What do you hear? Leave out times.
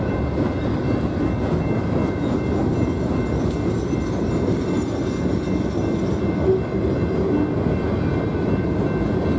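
Steel wheels of a long freight train of coal cars rolling steadily over the rails at a grade crossing.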